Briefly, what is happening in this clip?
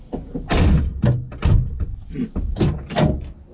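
A series of knocks and clunks in a 1973 Chevy C30 pickup cab while a blown fuse under the dash is changed.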